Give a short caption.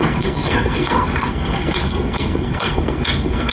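A person chewing seafood close to the microphone: wet mouth sounds with scattered short clicks and crackles.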